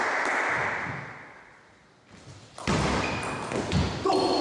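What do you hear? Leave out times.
Table tennis ball clicking off the table and rackets in quick succession during rallies, echoing in a large hall, with people's voices around.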